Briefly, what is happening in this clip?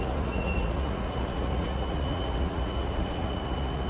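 Street traffic on a busy avenue.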